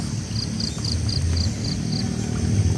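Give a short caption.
Paddy-field ambience.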